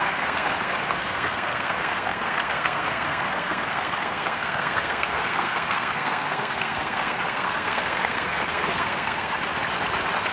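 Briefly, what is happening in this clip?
A packed school of fish thrashing and splashing at the water's surface in a feeding frenzy over feed thrown into the pond: dense, continuous splashing that keeps up without let-up.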